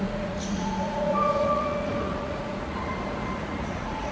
harp + bids in a church